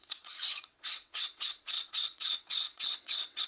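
Metal T-2 threads of a Baader 40 mm extension tube being screwed onto an eyepiece by hand: a few scratchy rasps, then a rapid, even series of short scraping strokes, about five a second, as the tube is turned.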